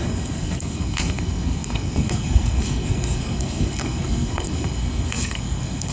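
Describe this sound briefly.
Scattered small clicks and taps of a screwdriver on the screws and plastic housing of a GFCI plug as it is assembled onto a power cord.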